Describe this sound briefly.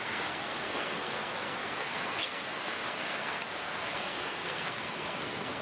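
Ocean surf breaking and washing up onto a sandy beach: a steady, even rush of water.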